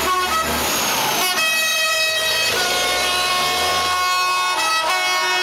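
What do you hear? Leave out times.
Truck air horns sounding a run of long, loud multi-note blasts one after another, with short breaks and some changes of chord.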